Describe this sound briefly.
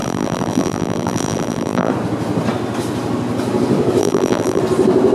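Steady low mechanical drone.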